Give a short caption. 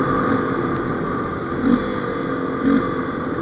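A 250 ATV engine accelerating and easing off.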